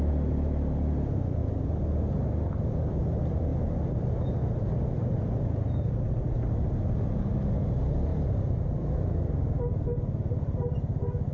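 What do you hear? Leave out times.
Steady loud rushing roar of a swollen, fast-flowing river in flood. Motor traffic runs along the road beside it.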